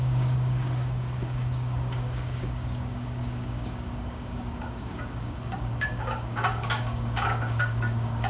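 A bird's short high chirp repeating about once a second over a steady low hum, with a brief run of light metallic clinks about two-thirds of the way in.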